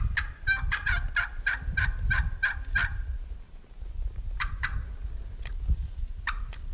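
Wild turkey hen yelping: a run of about a dozen sharp, evenly spaced notes, then a few single sharp clucks spaced out over the following seconds.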